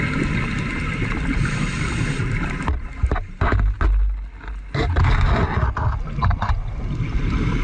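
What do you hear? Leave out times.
Muffled underwater noise picked up by a camera filming on the reef.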